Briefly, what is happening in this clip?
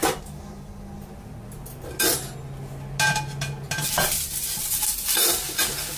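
Stainless-steel pan and plate clanking and scraping against each other as a rice cake is flipped onto the plate and slid back into the pan: a string of sharp metal knocks.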